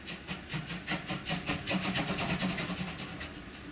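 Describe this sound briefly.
Three-cylinder express steam locomotive 01 1104 pulling away with its train, its exhaust beats coming in a quick, even rhythm and growing louder as it approaches.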